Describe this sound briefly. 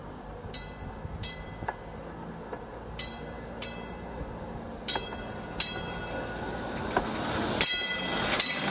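TTC CLRV streetcar rolling along the track and passing over a low camera. A rumble builds steadily, and the wheels click over the rail joints in pairs, each click ringing in the rail.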